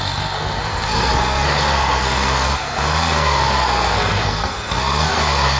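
Farm tractor's diesel engine working under load as it pushes earth, its note rising and falling, with two brief dips about three and five seconds in.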